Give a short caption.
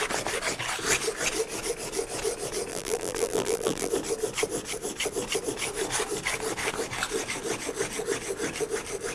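A few light knocks.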